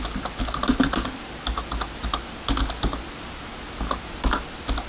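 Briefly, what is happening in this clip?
Typing on a computer keyboard: irregular runs of key clicks with brief pauses between them.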